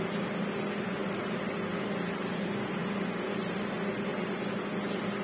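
A steady mechanical hum with a constant hiss, unchanged throughout.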